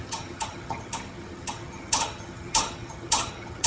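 A run of short, sharp light clicks or taps, irregular at first and then falling into about two a second, some of them doubled, over a quiet room.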